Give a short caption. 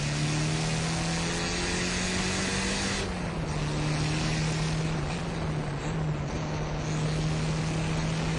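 Drift car heard from on board, its engine revving up and down again and again as the car slides, over a constant hiss of tyre squeal.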